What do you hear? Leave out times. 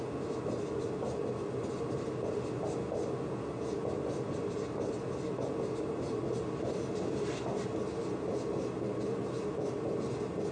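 Dry-erase marker writing on a whiteboard: a run of short marker strokes, over a steady background hum.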